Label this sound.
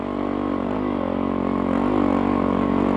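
motorcycle engine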